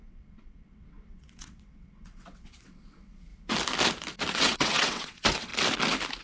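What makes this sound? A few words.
plastic bag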